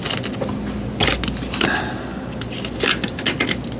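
Trading cards being handled: faint rustling and soft clicks as cards are slid and flipped through by hand, with a sharper tap near the end.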